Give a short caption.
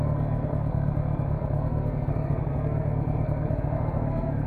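Kawasaki ZX10 sportbike's inline-four engine running steadily at low revs.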